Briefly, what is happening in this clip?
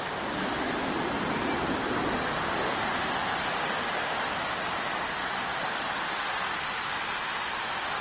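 Ocean surf washing up a flat sandy beach: a steady rush that swells and eases as each wave comes in, with wind on the microphone.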